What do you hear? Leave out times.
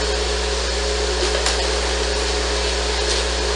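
Steady low hum with hiss throughout: room tone from an indoor mechanical or electrical source, with a few faint clicks.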